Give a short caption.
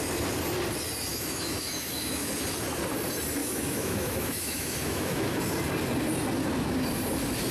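Freight cars of a long Norfolk Southern train rolling past at speed: a loud, steady rumble and clatter of steel wheels on the rails, with a faint high squeal from the wheels.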